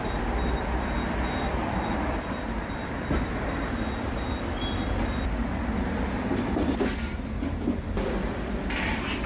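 Metal crate frame knocking and clanking as it is pushed into the cargo box of a small truck, a sharp knock about three seconds in and a cluster of knocks around seven and nine seconds. Underneath runs a steady low traffic rumble.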